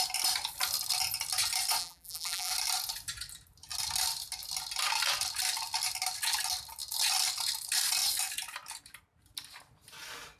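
Chain hoist's hand chain rattling and clinking as it is pulled hand over hand, in bursts of a second or two with short pauses. It dies away near the end.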